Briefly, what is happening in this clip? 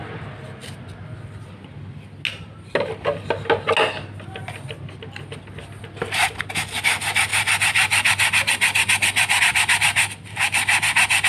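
Plastic vacuum-cleaner filter parts being handled, with scattered clicks and knocks as a cylindrical pleated filter is pulled from its mesh housing.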